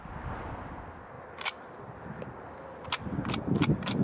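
A single sharp shot from an 1860 Henry lever-action rifle about one and a half seconds in, then a quick run of sharp clicks and knocks near the end.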